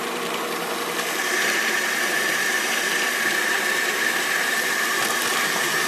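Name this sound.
rice polisher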